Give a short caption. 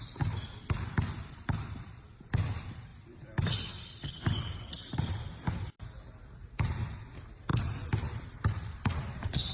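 A basketball dribbled on a hardwood gym floor: uneven runs of quick, sharp bounces, with short high-pitched squeaks between them.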